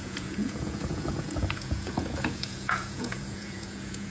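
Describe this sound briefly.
Crumb-coated paneer nuggets sizzling and crackling in hot oil in a frying pan, with a few sharp clicks as a slotted metal spatula knocks against the pan while the pieces are lifted out.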